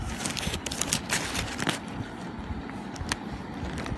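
Paper bag and cardboard fry carton rustling and crinkling as the fries are handled, with a cluster of sharp crackles in the first two seconds that then thin out, over a steady low rumble.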